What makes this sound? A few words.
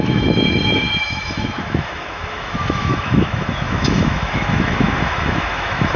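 freight train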